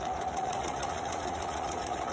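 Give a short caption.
Pfaff electric sewing machine running steadily as it sews a long basting stitch along a fabric edge.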